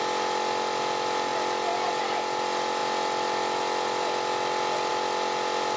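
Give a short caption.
Wood lathe motor running steadily at constant speed, a steady hum with several fixed tones, while a handful of wood shavings is pressed against the spinning turned piece to burnish it.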